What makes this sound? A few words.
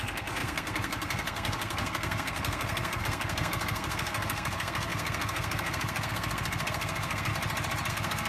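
tractor engine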